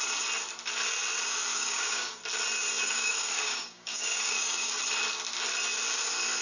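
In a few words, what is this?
bench grinder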